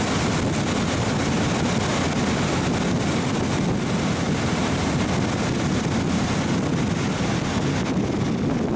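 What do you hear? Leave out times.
Loud, steady wind noise buffeting the microphone over a low rumble.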